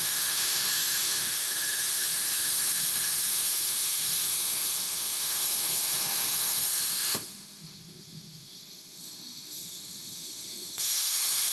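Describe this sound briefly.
CNC plasma cutting torch (200 A plasma source) hissing steadily as its arc cuts sheet metal.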